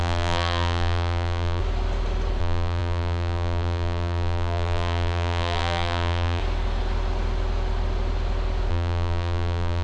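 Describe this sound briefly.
Diesel engine of a converted Rottne H20 winch machine running steadily.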